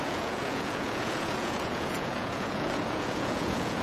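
Steady, even rumble of an Atlas V rocket's RD-180 first-stage engine at full thrust during ascent.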